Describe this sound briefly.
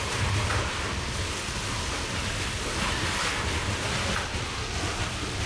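Loaded coal hopper cars rolling past in a steady low rumble with occasional sharp wheel clicks, over the hiss of the coal sprayer's spray falling onto the loads.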